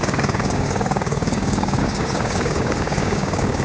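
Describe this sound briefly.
AH-64 Apache attack helicopter, with its twin turboshaft engines and main rotor running at flight power and a fast, even rotor beat.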